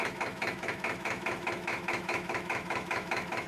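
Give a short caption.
Air-cooled Deutz diesel tractor engine running under load with a steady, even pulsing beat as it drags a heavy stone well cover upright by a bar and cable.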